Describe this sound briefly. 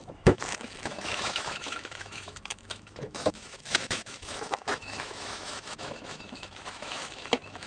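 Bagged ice cubes poured from plastic grocery-store ice bags into a soft cooler packed with beer cans: a continuous rattle and crunch of tumbling cubes with the plastic bag crinkling.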